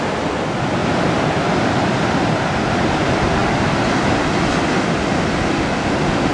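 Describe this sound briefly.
Ocean surf breaking on a wide sandy beach, a steady, even rushing sound with no pauses.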